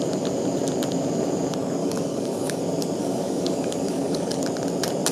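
Snow Peak GigaPower isobutane canister stove burning steadily under a pot of water that is coming to the boil, with scattered faint ticks and pops over the steady burner noise.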